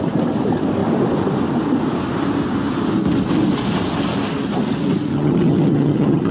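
Rough sea water churning, with waves crashing and wind, as a steady roar.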